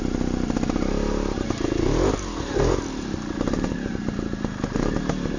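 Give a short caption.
Trials motorcycle engine running close to the microphone at low revs, with throttle blips and occasional knocks as it picks its way over rough ground.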